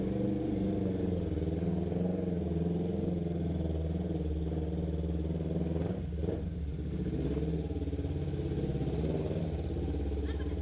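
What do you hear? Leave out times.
Kawasaki Ninja 250 Fi parallel-twin engine running at low revs while riding at walking pace, heard from on board the bike, its pitch rising and falling a little with small throttle changes.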